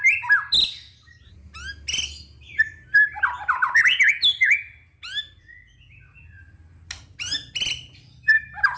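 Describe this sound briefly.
White-rumped shama (murai batu) singing loud, varied phrases of whistles and rapid chattering notes, packed with mimicked calls.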